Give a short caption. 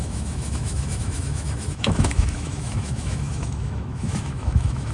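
Fine 0000 steel wool rubbed back and forth over a chrome exhaust tip trim, scrubbing off carbon soot buildup.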